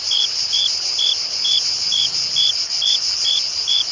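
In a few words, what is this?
cricket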